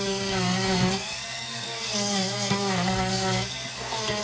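Dremel rotary tool whining as a worn wire brush wheel scuffs the rail of O gauge tubular track, roughing the surface so solder will adhere. The pitch wavers and dips as the brush bears on the rail, and it shifts briefly about a second in and again near the end.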